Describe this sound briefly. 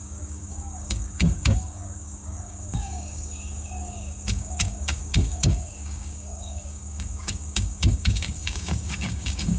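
Stone roller on a flat grinding stone, crushing chopped lovi fruit: a steady rolling grind broken by clusters of sharp stone-on-stone knocks, with faint bird chirps.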